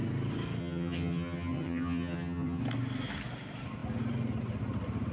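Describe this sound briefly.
An engine running nearby.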